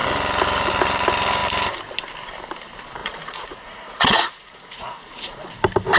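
An airsoft electric gun fires a full-auto burst, a fast even buzz lasting about two seconds. A few loud, short rustles and thumps follow near the end.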